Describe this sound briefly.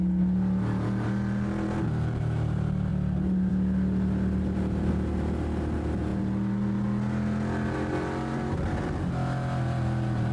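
Small-block Chevy V8 of a square-body Chevy C10 drift truck running loud on the street, its engine note rising and dropping again and again as it revs and lets off.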